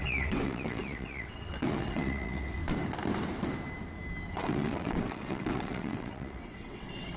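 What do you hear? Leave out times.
Aerial fireworks going off overhead: sharp bangs at irregular intervals, single and in quick clusters.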